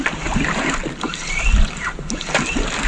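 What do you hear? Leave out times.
Water lapping and sloshing against a small boat's hull.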